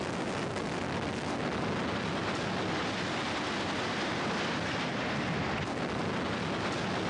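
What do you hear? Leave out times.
Implosion of the Sands Hotel tower: the long, loud rumble of the demolished building collapsing.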